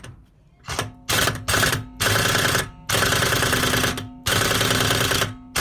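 Pneumatic impact wrench hammering on a 21 mm wheel lug nut: a few short bursts, then four longer bursts of about a second each. The nut won't break loose, which the owner puts down to the wheel being jacked off the ground.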